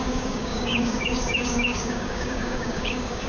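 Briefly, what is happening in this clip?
Honeybees buzzing at an open hive, a faint steady low hum from the colony, with a few faint high chirps.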